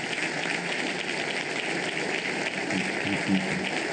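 Large audience applauding with steady, even clapping.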